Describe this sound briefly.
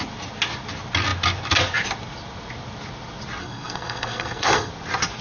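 Plastic ejector latches of a computer memory slot clicking as a memory module (DIMM) is unlatched and pulled from its motherboard slot.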